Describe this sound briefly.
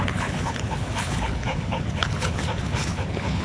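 A dog panting in quick, even breaths over a steady low rumble.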